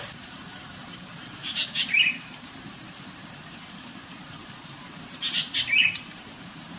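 High, steady insect trilling, probably crickets, with two brief bursts of chirps about one and a half and five and a half seconds in.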